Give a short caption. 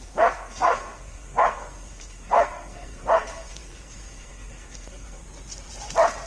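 A dog barking: about eight short single barks, seven close together at an uneven pace.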